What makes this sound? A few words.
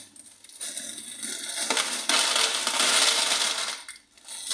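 frozen vegetables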